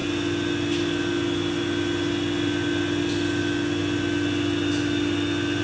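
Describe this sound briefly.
A steady mechanical hum with a strong, constant low drone, like a running appliance such as an air conditioner or fan.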